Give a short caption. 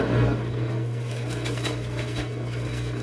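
Countertop dishwasher: water poured into its tank over a long steady beep.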